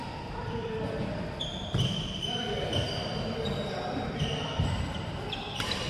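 Badminton rally on an indoor court: shoes squeaking sharply on the court floor again and again, with thudding footfalls and a couple of sharp racket hits on the shuttlecock, one about one and a half seconds in and one near the end, in an echoing hall.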